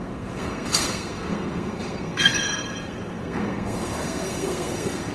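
Steady workshop background noise. A short sharp click comes about half a second in, and a high steady tone with overtones lasts just over a second near the middle.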